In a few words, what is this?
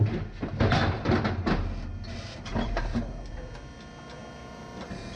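cattle chute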